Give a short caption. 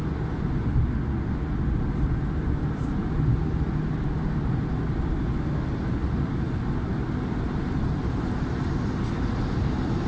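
Car driving at highway speed, heard from inside the cabin: a steady low rumble of tyre, road and engine noise.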